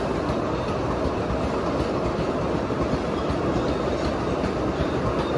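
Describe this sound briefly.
Loaded sugarcane bins of a cane train rolling steadily past, steel wheels running on the rails.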